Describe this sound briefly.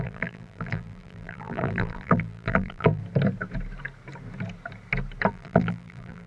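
Seawater splashing and sloshing right at a camera held at the surface.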